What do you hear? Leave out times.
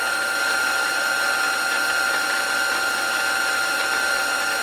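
A click.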